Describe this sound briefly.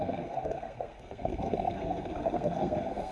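Scuba diver breathing through a regulator underwater.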